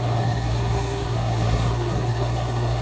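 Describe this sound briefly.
Diesel tractor engine running steadily as it pulls a mounted disc plough through wet soil, with a strong low hum.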